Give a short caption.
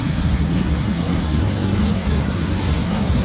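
Steady low outdoor background rumble with a few faint high chirps.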